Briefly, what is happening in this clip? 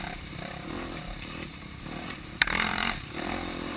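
Yamaha dirt bike's engine revving up and down as it is ridden along a rough trail.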